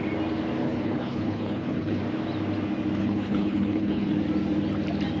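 Steady low motor hum on the water, with a faint pulsing beat about twice a second through the middle.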